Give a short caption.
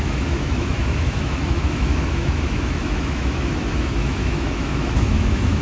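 Steady low rumble of a streetcar running along its track, heard from inside the passenger cabin.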